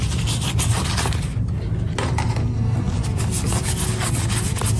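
Soft-bristled toothbrush scrubbing soapy water over a plant leaf, a quick run of light scratchy rubbing strokes that pause briefly about two seconds in, over a steady low hum.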